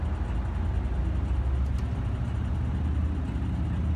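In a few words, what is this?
traffic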